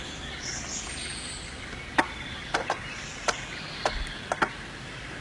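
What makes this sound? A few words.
birds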